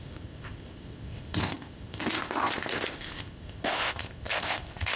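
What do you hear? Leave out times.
Plastic bag crinkling, with scattered clicks and clinks, as raw meat is handled.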